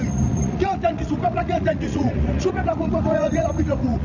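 A man talking loudly and without pause in Haitian Creole, over a steady low rumble of street traffic.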